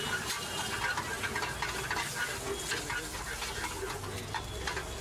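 Food sizzling in a frying pan over a gas burner, with a metal spatula clicking and scraping against the pan many times.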